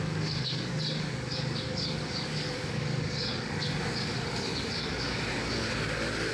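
Street traffic: a steady low engine hum, with a vehicle passing and its noise swelling from about five and a half seconds in. A small bird chirps repeatedly through the first half.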